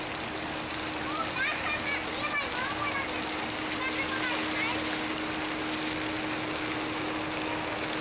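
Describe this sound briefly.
Steady rushing spray of splash-pad water jets under a constant low hum, with faint voices calling in the distance now and then.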